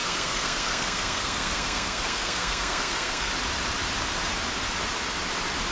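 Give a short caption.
Waterfall pouring into its plunge pool: a steady, even rush of water.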